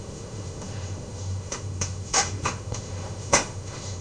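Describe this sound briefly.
Atta dough being kneaded by hand on a plate: quiet, scattered soft taps and clicks, over a low steady hum.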